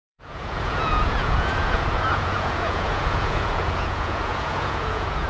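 Seaside ambience fading in: wind rumbling on the microphone over a steady wash of surf, with a few distant high cries.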